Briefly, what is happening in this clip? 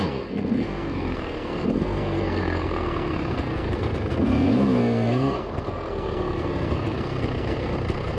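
GasGas enduro dirt bike engine revving up and down as the throttle is worked on and off on a rough trail climb, with a few sharp knocks along the way.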